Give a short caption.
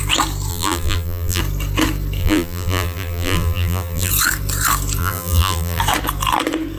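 Freezer frost being bitten and chewed close to the microphone.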